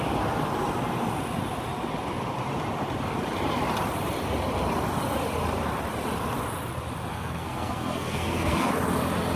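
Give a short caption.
Road traffic going past close by: cars and motorcycles driving along a dirt road, a steady mix of engines and tyre noise.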